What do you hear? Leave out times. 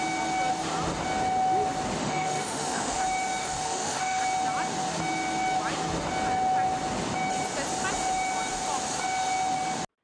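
Industrial machinery noise.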